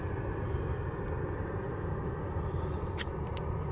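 Airliner flying overhead on the airport flight path: a steady low rumble. Two short clicks near the end.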